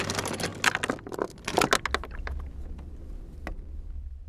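Galvanised anchor chain clinking and rattling against the windlass and deck in a quick run of irregular metallic clanks, loudest between about one and two seconds in. After that a low steady rumble remains, with a few faint clinks.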